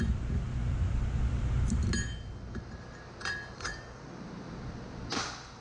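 Steel hand tools clinking against metal: ringing clinks about two, three and a half and four seconds in, then one sharp, louder clack near the end. A low rumble fills the first two seconds and stops.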